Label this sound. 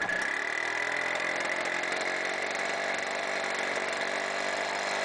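lawn mower engine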